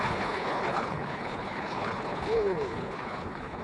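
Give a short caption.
Storm noise inside a moving car: heavy rain and wind on the car's body and windscreen, with tyres hissing on the wet road, swelling and easing. A short squeak late on.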